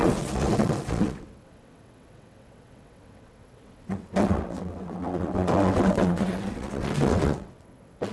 Recycle plastic blue trash bin pulling dragging edlarez vsnr
Recycle plastic big blue trash bin, pulling, dragging, edlarez vsnr
bin, dragging, garbage, pull, push, recycle, recycling, trash-bin, trashcan